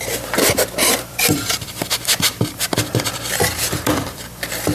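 Wooden box joint pins and slots being pressed together by hand: faint wood-on-wood rubbing with a scatter of small clicks and knocks, the sharpest about four seconds in. A snug friction fit that goes together under hand pressure.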